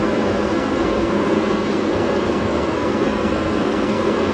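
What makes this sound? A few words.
machine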